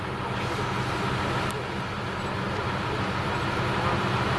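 ALn 663 diesel railcar idling at a standstill: a steady low engine hum, with one short click about two seconds in.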